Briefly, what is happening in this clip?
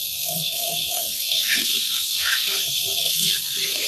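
Garden hose spray nozzle jetting water onto plastic toy vehicles: a steady hiss of spray, its tone turning fuller at times as the jet hits the toys' bodies and the wet floor.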